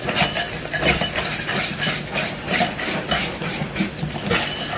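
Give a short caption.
Metal balloon whisk beating a thick flour-and-water batter in a ceramic bowl, its wires clicking against the bowl in quick strokes.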